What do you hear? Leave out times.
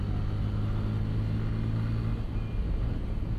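Bajaj Pulsar N160 motorcycle's single-cylinder engine running steadily under way, a low drone with road and wind noise.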